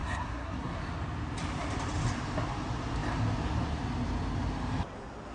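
Steady low rumble of a moving vehicle, with road noise; it drops off abruptly about five seconds in.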